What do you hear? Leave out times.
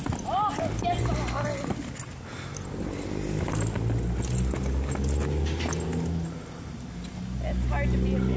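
A young horse's hoofbeats on loose arena dirt as it trots around on a lunge line.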